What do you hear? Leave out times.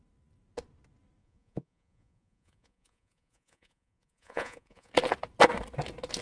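Foil wrapper of a hockey card pack being torn open and crinkled by hand: two faint clicks.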